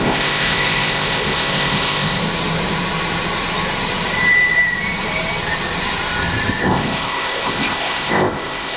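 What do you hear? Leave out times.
GWR Earl Class 4-4-0 steam locomotive No. 9017 'Earl of Berkeley' hissing steam while standing.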